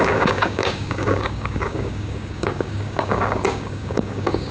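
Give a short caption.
Small plastic toy pieces clicking and tapping as they are handled and fitted onto a tiny toy doll: a few scattered light clicks over a faint steady low hum.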